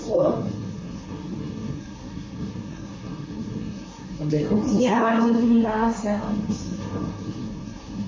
Ein Bild macht durch, Der Kanal, Weisestr. 59
Die Maler während der Entstehungsphase des Triptychons, Freitag nacht, im Kanal, Prozessgalerie.
Deutschland, European Union